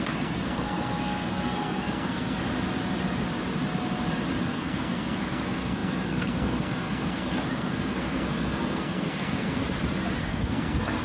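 JCB 3DX backhoe loader's diesel engine running steadily while the backhoe arm digs and dumps soil, with a faint whine coming and going.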